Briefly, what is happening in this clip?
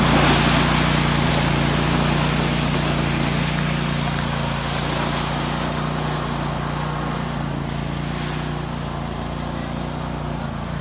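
Zero-turn riding mower engine running steadily, growing fainter as it pulls away.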